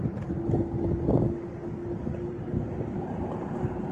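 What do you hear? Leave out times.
Airport apron ambience: a steady drone from jet airliners on the airfield, with gusts of wind buffeting the microphone.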